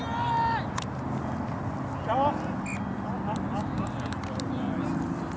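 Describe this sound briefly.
Scattered distant shouts and calls from rugby players on the field.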